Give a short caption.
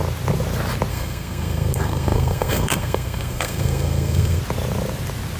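A domestic cat purring softly, the low purr swelling and easing in repeated stretches with each breath.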